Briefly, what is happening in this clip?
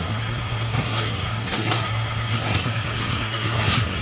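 Passenger coach wheels running over rail joints and switches as the train pulls out of the station, giving irregular sharp clicks over a steady low rumble. Heard from the coach's open doorway.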